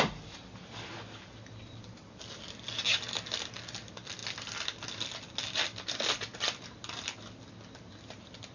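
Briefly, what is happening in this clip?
Foil wrapper of a trading-card pack crinkling and tearing as it is opened by hand.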